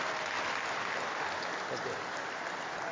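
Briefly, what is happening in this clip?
Large audience applauding.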